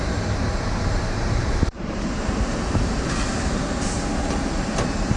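Steady loud apron noise: low rumble and hiss with a faint high whine, as from a parked jet airliner and ground equipment, with wind buffeting the microphone. The sound cuts out abruptly for an instant about one and a half seconds in.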